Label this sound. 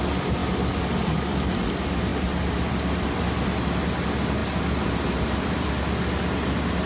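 background noise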